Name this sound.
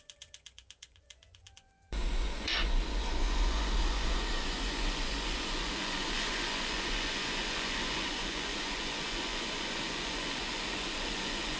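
heat gun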